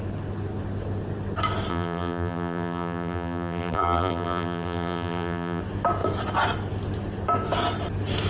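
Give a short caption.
Spatula scraping the last of a thick barley porridge out of a bowl onto a plate, with scattered clicks and taps of the spatula against the bowl.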